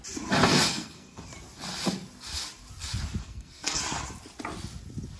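Threshed wheat grain scooped off a heap and tipped into a tractor trailer: a run of rushing pours and scrapes about once a second, the loudest about half a second in.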